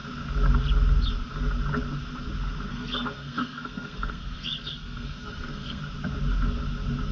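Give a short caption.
Squirrel eating seeds close to the microphone, with small sharp crunching clicks now and then, over a low uneven rumble. Short high bird chirps come again and again in the background.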